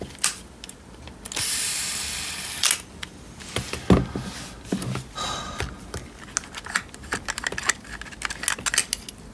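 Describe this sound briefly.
Old Shimano Calcutta Conquest 400 baitcasting reel: the spool free-spinning with the brake off.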